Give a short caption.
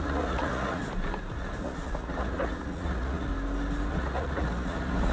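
Car on the road.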